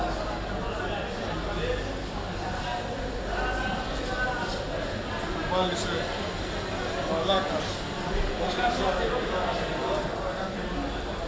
Athens. Varvakios Agora - Central meat and fish market.